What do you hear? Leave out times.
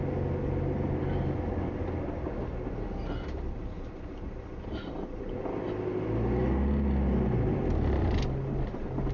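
Steady engine rumble of a Pössl Roadcruiser camper van on the move.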